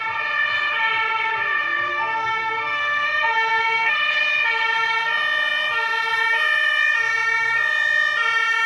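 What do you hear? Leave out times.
German two-tone emergency siren (Martinshorn) on a Mercedes TLF 16/25 fire tender, switching steadily back and forth between a high and a low note and growing louder as the truck approaches.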